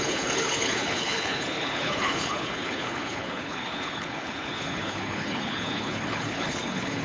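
New York City subway train rolling over the rails with a steady rumble and rail noise. Faint high wheel squeal sounds in the first second, and a low hum joins about five seconds in.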